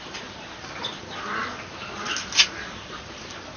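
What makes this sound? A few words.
cleaver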